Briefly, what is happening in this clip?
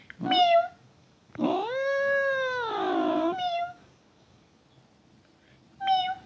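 Domestic cat meowing.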